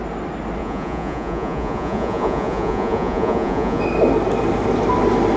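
Class 43 diesel power car of the New Measurement Train running in along a station platform, its engine and wheel noise growing steadily louder as it draws near, with brief faint squeals near the end.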